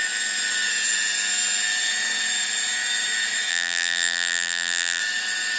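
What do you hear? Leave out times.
JR Voyager E electric RC helicopter spooling up.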